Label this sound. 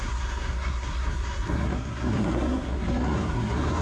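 vehicle engine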